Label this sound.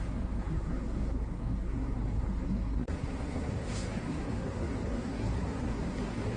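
light switch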